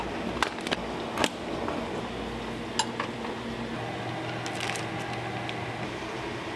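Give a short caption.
Kitchen appliance sounds.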